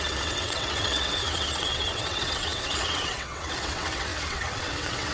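Radio-controlled toy crawler bulldozer running as it pushes dirt and backs up: a steady mechanical hum with a wavering high whine that fades about three seconds in, then a brief dip in the sound.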